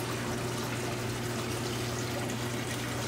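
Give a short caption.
Water trickling and dripping through the PVC pipe columns of a vertical hydroponic garden, with a low steady hum underneath.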